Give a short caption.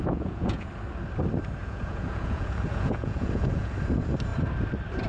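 1984 Ford F150's 5.8-litre V8 idling, with wind gusting over the microphone in irregular thumps.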